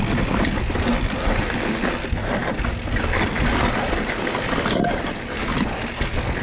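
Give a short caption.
Lapierre 27.5-inch mountain bike ridden over rough trail: tyres rumbling and crunching, and the bike rattling and clattering with many small knocks.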